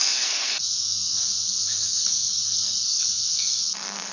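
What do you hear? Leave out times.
Metalworking tools on half-inch steel square tubing. Three abruptly cut clips of steady hissing tool noise, the last with a steady low hum under it.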